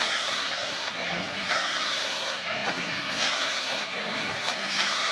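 Handheld vacuum cleaner running with a steady rushing whine as its brush nozzle is stroked through a cat's fur. The airflow sound shifts with each stroke, about once a second.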